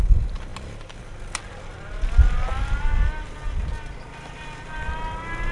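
An old car's engine pulling away and accelerating, its pitch rising, then levelling at a gear change and rising again in the next gear. Wind rumble on the microphone at the start.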